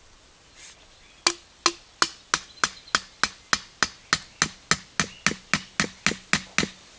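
A bamboo stake being struck hard and fast: about nineteen sharp wooden knocks at roughly three a second, starting about a second in and stopping near the end.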